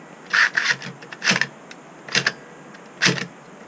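A 3.5-inch floppy drive's metal frame and mechanism clacking as it is handled and worked during disassembly: four sharp clacks, roughly one a second.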